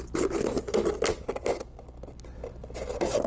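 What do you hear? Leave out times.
Scissors cutting through a plastic soda bottle.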